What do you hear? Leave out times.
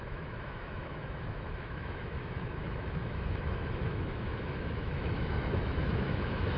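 Ocean surf on a sandy beach.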